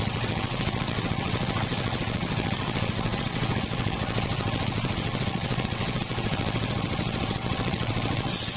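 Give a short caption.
Engine-driven homemade circular saw bench. The engine runs steadily with the big blade spinning free.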